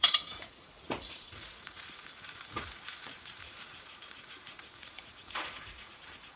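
Hot coconut oil with cooked-down star fruit juice sizzling and crackling in a wide brass pan just off the heat, a steady fine crackle with a few louder pops. A sharp tap near the start is the loudest sound.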